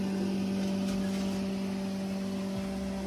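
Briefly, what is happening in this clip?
Steady machine hum of kitchen equipment.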